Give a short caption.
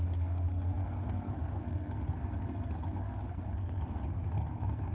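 601-cubic-inch big-block Ford V8 of a bracket-racing dragster idling loudly at the starting line, with another dragster's engine running alongside.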